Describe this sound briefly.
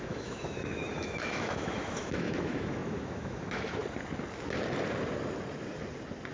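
New Year's Eve fireworks going off: a steady scatter of firecracker and rocket bangs.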